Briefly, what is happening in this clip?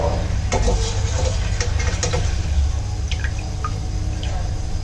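Wire-mesh skimmer lifting fried banana chips out of hot oil in a steel pan, with oil dripping back and a few light metal clinks of the skimmer against the pan.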